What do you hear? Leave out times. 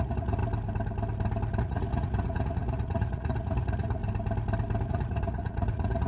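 Harley-Davidson Road King Special's Milwaukee-Eight 107 V-twin idling steadily through a Fuel Moto Jackpot 2-1-2 head pipe and Street Outlaw mufflers, with no revs.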